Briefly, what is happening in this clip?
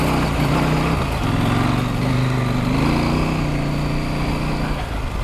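Adventure motorcycle engine running under way on a gravel track, heard from the bike itself. Its note rises and falls with throttle and gear changes over a steady rush of wind and road noise.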